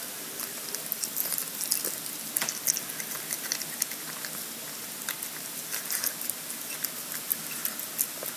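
Cat eating tuna from a bowl: faint, wet chewing and licking with irregular small clicks.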